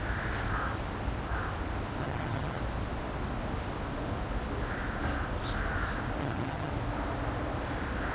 210830 Femahrn BackyardQietMorning F
Wide angle recording of a quiet afternoon in a small neighborhood in Fehmarn, a large island off the West German Baltic Riviera. It is sunny and warm, diverse crows and seagulls can be heard in the background.
The recorder is exactly at and about 1 meter above the shoreline.
These are the FRONT channels of a 4ch surround recording.
Recording conducted with a Zoom H2n.
ambiance, neighborhood